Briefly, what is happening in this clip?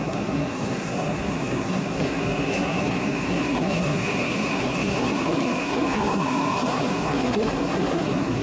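Odakyu 5000 series ten-car electric commuter train passing close by: a loud, steady rumble of wheels on rail.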